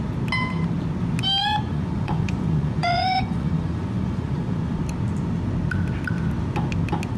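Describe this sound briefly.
Small plastic slide switches on an FPGA board clicking as they are flipped, with a few short pitched notes from a small speaker played by the MIDI pad.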